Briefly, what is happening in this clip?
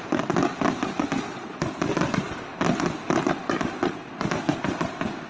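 Aerial fireworks display.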